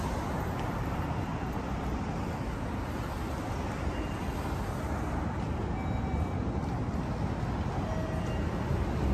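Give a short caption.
City street ambience: steady road traffic noise from passing cars.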